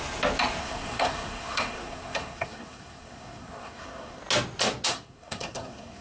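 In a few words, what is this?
clock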